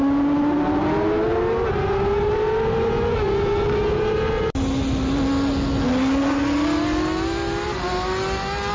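Loud sport motorcycle engine accelerating hard through the gears, its pitch climbing and stepping down at each upshift. A sudden cut about four and a half seconds in, then another run up through the gears that fades away near the end.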